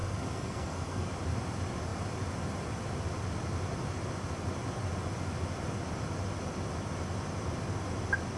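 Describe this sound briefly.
Steady low hum and rumble of an Airbus A320 full flight simulator's cockpit, with no rising whine.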